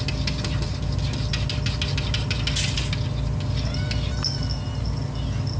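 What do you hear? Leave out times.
Kittens mewing again and again in short, high-pitched cries, with a few sharp clicks between them over a steady low hum.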